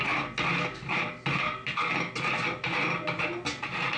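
Socket ring being screwed by hand onto the threaded base of a pendant light socket, through a hole in a metal filter housing: a quick run of rasping scrapes, about three a second, as it is twisted tight.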